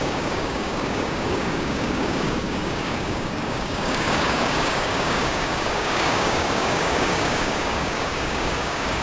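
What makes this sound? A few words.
wind and water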